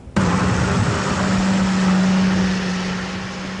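Diesel engine of a Caterpillar wheel loader running steadily on sand: a low drone over a hiss of noise, starting suddenly about half a second in.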